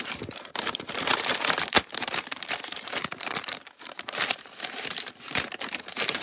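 Brown paper bag crinkling and rustling as its folded top is pulled open by hand, with one sharp paper snap about one and a half seconds in.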